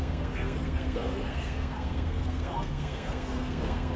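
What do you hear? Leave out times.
A steady low engine hum, like an engine idling close by.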